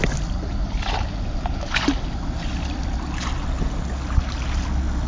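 Fast-flowing river water rushing steadily, a strong current, with a few brief splashes.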